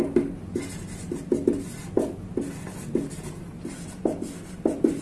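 Felt-tip marker writing on chart paper: about a dozen short, irregular strokes as letters are drawn.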